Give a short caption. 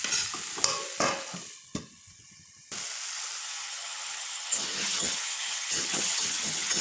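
Potato, flat-bean and cabbage sabzi sizzling in a steel kadhai while a steel spatula scrapes and turns it, with frequent scraping strokes against the pan.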